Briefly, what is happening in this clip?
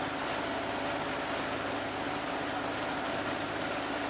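River boat under way: its engine runs with a steady drone, mixed with the constant rush of water along the hull.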